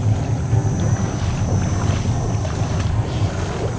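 Wind buffeting the microphone on an open shore, a steady, uneven low rumble.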